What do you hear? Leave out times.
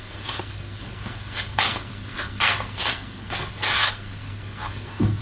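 Fleece slipper boots with dotted grip soles scuffing and tapping on a ceramic tile floor as the feet shift and are set down: irregular short scuffs.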